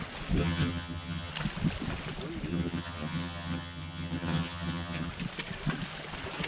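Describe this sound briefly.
Wind buffeting the microphone and water lapping against a bass boat's hull, an uneven rumble throughout. Scattered sharp knocks and clicks come from handling on the boat.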